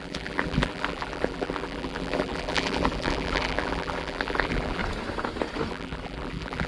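Mountain bike rolling over a rough trail: tyres crunching over dirt and stones, with many scattered clicks and rattles.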